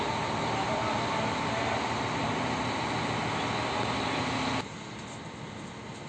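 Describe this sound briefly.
Scania K360IB bus's diesel engine running steadily at idle, heard inside the cabin as a steady hum.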